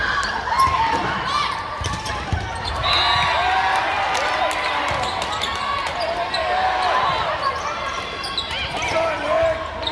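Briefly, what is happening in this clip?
Indoor volleyball play in a large, echoing hall: the ball being struck by hands and thudding on the court, repeatedly, amid players' calls and the chatter of many voices.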